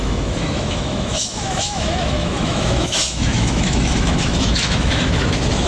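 Heavy trucks driving past on a highway with loud engine and tyre noise. It grows louder as a truck passes right alongside about three and a half seconds in.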